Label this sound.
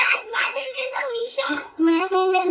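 child singing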